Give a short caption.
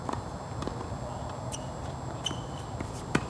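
Tennis ball struck by rackets and bouncing on a hard court during a doubles rally: a handful of sharp pops at irregular intervals.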